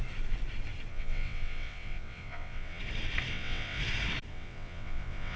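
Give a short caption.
Skis sliding and scraping down steep snow: a hiss of snow under the skis that swells and fades with the turns, over wind rumbling on the action-camera microphone.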